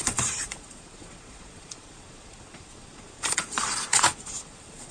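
Plastic CD jewel case clicking and tapping as it is handled, turned over and set down on a table: a quick run of clicks at the start, then quiet, then another cluster of clicks about three and a half to four seconds in.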